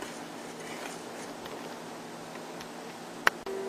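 Pot of egg noodles boiling on a stovetop as it is stirred: an even bubbling hiss. A sharp click comes about three and a half seconds in, after which a steady hum sets in.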